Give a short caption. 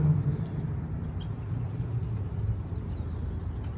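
Outdoor street ambience.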